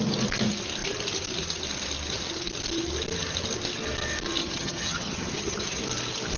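Kitchen faucet running a steady stream of water into a sink.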